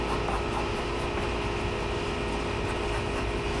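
Steady background hum and hiss with a faint steady tone, the sound of a running fan or air-conditioning unit; no distinct mixing scrapes stand out above it.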